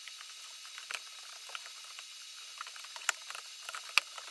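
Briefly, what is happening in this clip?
Plastic interior trim of a car's center console being pried and lifted loose: scattered, irregular clicks and taps of clips and panels, over a faint steady hiss.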